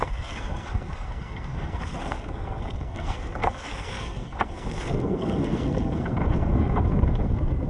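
Wind buffeting the microphone over choppy open ocean, with water splashing and slapping against the kayak's hull. The wind noise swells louder a little past halfway.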